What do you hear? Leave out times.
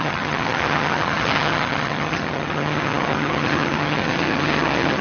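Waves washing on the shore and wind on the microphone, over the steady hum of a CH-149 Cormorant search-and-rescue helicopter hovering out over the water.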